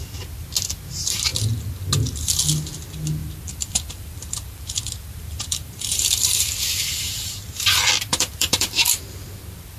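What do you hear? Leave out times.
Keys of an ultra-thin wireless Bluetooth keyboard being pressed: soft, scattered clicks, with two stretches of hissy rubbing from hands handling the keyboard.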